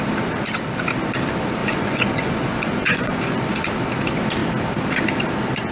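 A tarot deck being shuffled by hand: short, crisp card snaps at an irregular pace of a few a second, starting about half a second in.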